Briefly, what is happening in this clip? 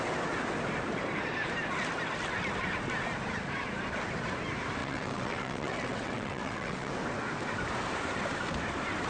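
Many penguins calling at once in a colony, a dense chorus of overlapping calls, with surf washing underneath.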